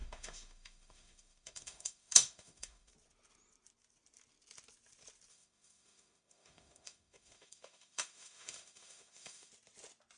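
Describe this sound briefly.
Trading cards and plastic card sleeves being handled on a table: scattered light clicks, taps and crinkles, with a few sharper snaps.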